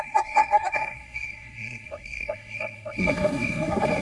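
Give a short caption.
Night ambience: a cricket chirping steadily in short regular pulses.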